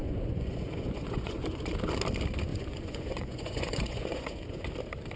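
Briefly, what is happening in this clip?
Rush of wind over a helmet-mounted GoPro HD camera, mixed with the constant clatter and rattle of a Kona Stinky Deelux mountain bike tearing down a rough dirt trail at speed.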